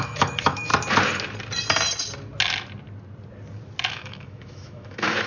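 Kitchen utensils and dishes clinking: a quick run of sharp clinks in the first second, then several short scraping or hissing sounds.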